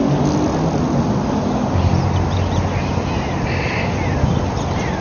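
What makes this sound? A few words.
outdoor ambience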